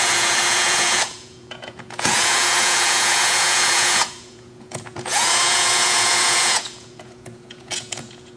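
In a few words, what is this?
cordless drill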